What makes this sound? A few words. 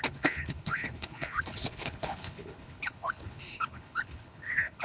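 francolin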